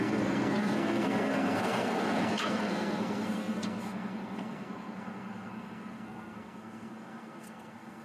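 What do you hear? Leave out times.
Passing road traffic.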